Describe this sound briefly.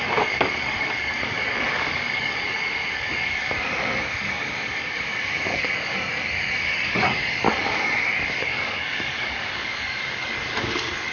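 A steady hiss, strongest in its upper middle, with a few short knocks and clinks of metal cookware.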